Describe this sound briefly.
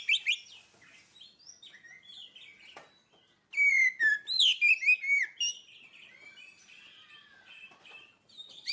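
Oriental magpie-robin singing.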